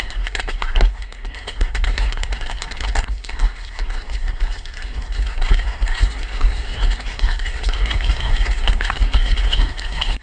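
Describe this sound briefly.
A ridden horse's hooves beating on a wet, muddy track, with wind buffeting the rider's camera microphone into a steady low rumble.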